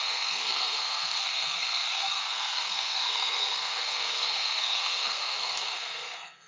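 Conveyor belt's drive motor running with a steady hiss, then cutting off about six seconds in, as the proximity sensor stops the belt under the filling valve. A few light clicks follow.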